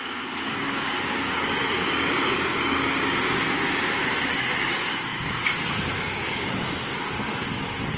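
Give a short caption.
Daewoo BH117H coach bus driving past close by, its diesel engine running.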